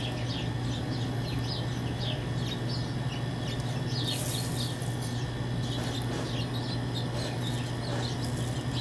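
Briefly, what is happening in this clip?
Small birds chirping again and again over a steady low hum.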